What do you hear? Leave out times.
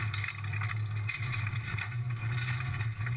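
Rally car engine running hard on a gravel special stage, heard from inside the stripped cabin; the revs rise and fall, with a constant rattle of gravel and road noise against the body.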